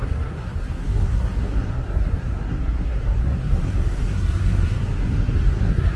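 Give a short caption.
City road traffic.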